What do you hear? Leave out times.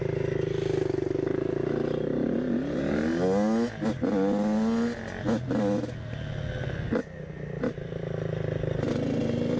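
Yamaha YZ85 two-stroke motocross engine ridden hard, accelerating through the gears in four bouts: each time the pitch climbs, drops at an upshift and climbs again, with steadier running in between.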